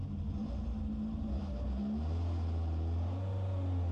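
Carburetted tuned four-cylinder engine of a Lada rally car pulling away in first gear at low revs, heard inside the stripped, roll-caged cabin. The engine note dips and picks up again about two seconds in, then runs steadier and a little louder.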